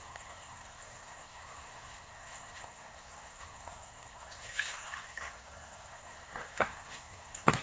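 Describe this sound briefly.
Sauce simmering in a wok with a steady low bubbling that slowly grows quieter.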